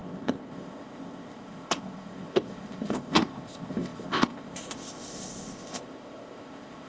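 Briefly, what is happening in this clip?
Metal diffusion-pump parts and a TIG torch handled on a steel welding table: scattered clinks and knocks.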